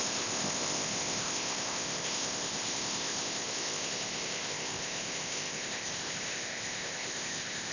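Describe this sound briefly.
Small waterfall with water rushing steadily over rocks, an even, unbroken noise.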